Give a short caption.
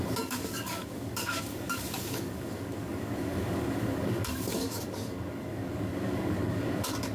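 Chicken pieces sizzling in oil in a metal pan, stirred with a wooden spatula that scrapes and knocks against the pan again and again.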